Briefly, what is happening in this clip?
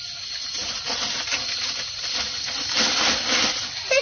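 Irregular rustling and crackling over a steady high insect hum.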